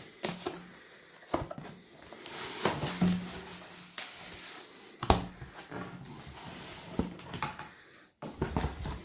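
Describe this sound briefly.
Cardboard LP mailer being handled and opened by hand: irregular rustling, scraping and knocks of the card.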